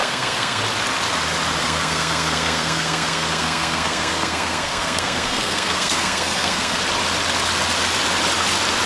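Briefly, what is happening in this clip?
Small icy mountain stream babbling over rocks and little cascades: a steady rush of water.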